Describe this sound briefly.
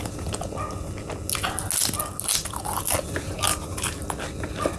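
Close-up eating sounds: a person chewing mouthfuls of rumali roti dipped in curry and tearing the roti by hand on the plate. Sharp mouth smacks and clicks come now and then.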